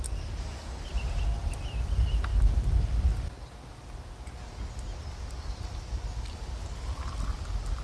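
A low rumble on the microphone that drops away about halfway through, with a few faint clicks and knocks of a metal camping pot being handled and coffee poured into a wooden cup.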